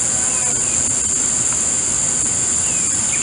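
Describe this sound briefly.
Insects keep up a steady high-pitched drone.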